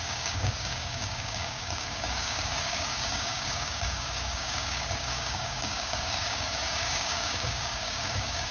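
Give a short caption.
Minced pork and wood ear mushrooms sizzling in a steel pan as they are stir-fried, with scattered scrapes and taps of the stirring utensil against the pan. The mixture is being fried until its liquid cooks off.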